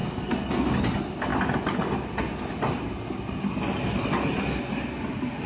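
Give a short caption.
Kobelco hydraulic excavator's diesel engine running steadily as the machine swings and dumps a bucket of soil and rock into a steel dump-truck bed.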